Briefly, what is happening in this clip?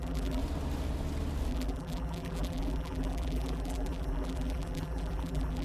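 Car driving in rain at about 60 km/h with the windows closed, heard from inside: a steady low rumble of engine and road under the hiss of rain and wet tyres, with faint small ticks.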